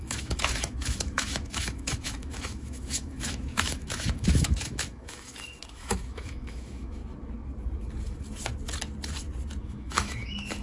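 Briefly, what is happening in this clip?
A deck of cards being shuffled by hand: a long run of quick, irregular card flicks and slides.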